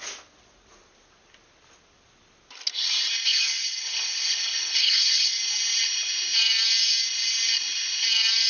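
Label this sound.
milling machine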